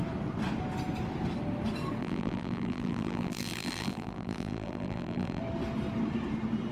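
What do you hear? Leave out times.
Passenger train coaches running past at speed, a continuous loud rumble and rush of wheels on the rails.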